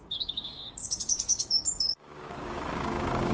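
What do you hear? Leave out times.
Songbirds singing, a run of varied high chirps, trills and down-sliding whistles.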